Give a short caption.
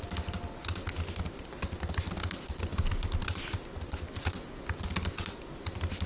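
Typing on a computer keyboard: a steady run of irregular key clicks as a command is typed out.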